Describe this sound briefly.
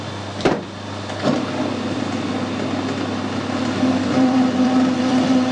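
Metal lathe spindle running.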